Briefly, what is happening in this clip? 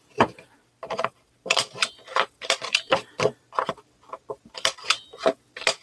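A handheld corner rounder punch clicking sharply as it rounds the corners of black cardstock, amid taps and rustling of the card being handled.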